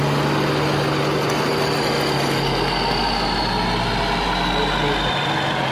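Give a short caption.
A truck engine running steadily, with a low hum under a broad rushing noise.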